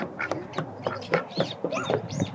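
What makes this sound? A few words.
duck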